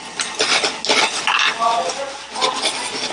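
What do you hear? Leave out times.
Granulated sugar shaken out of a plastic jug into a nonstick frying pan, hissing and rattling in several spells as lumps of hardened sugar knock loose and land.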